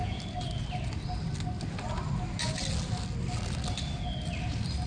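An animal call of short notes at one pitch, repeating evenly about four times a second, with faint high chirps over it. A brief scratchy clatter comes about two and a half seconds in.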